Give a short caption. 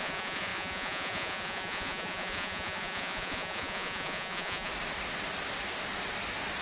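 Steady rain falling, an unbroken even hiss.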